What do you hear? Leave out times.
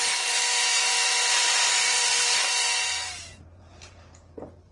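Power saw motor running steadily with a whine.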